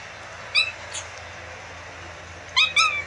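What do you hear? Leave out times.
Tabby-and-white kitten making short, high-pitched chirping calls, the sweet 'beeping' sounds it makes all the time. They come in four quick pairs, and the last one is drawn out and falls in pitch.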